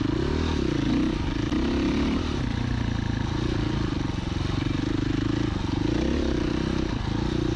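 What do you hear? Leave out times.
Husqvarna FE 501's single-cylinder four-stroke engine running under way as the bike is ridden, its revs rising and falling with the throttle.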